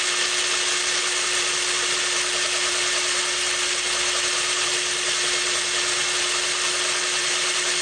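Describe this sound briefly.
Power drill running steadily with a hollow bit grinding into a glass bottle, a constant hum under a hiss of grinding and running water that is poured on to cool the cut.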